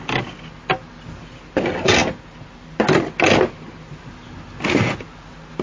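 Plastic LEGO bricks and plates being handled and moved, giving a handful of separate clicks and short clattering rubs, the loudest about three and a half seconds in.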